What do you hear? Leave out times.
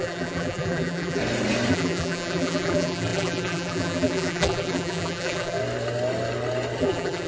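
Electrolux Turbo Economia top-loading washing machine running mid-cycle.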